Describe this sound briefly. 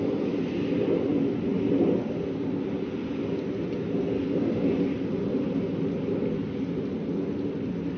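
Low, steady rumble of wind buffeting the microphone.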